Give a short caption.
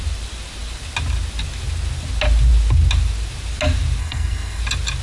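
Hand ratchet clicking in short, irregular runs as nuts at the brake master cylinder are turned, over a low background rumble.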